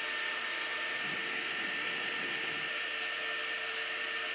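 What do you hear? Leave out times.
Shop vacuum motor running steadily with a constant high whine, used as a blower to pull air through the wood gasifier while it is brought up to gas on a cold start.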